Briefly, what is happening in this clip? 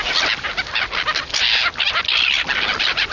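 A flock of black-headed gulls calling constantly in overlapping, squealing cries while they squabble over scraps of bread.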